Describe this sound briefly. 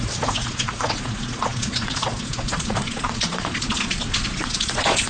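Rain dripping.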